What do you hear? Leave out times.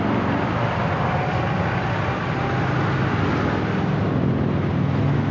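Diesel semi-trucks with trailers driving past close by: engines running with tyre and road noise, the engine note rising and falling.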